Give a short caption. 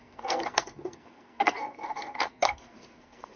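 Wooden jigsaw puzzle pieces clicking and clattering against each other and the table as hands sort and slide them around.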